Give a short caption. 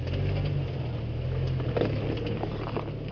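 Jeep Cherokee XJ crawling slowly over rocks.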